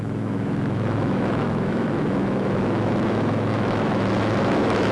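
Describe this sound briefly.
Four-engine Martin Mars flying boat's radial piston engines droning as it flies low past.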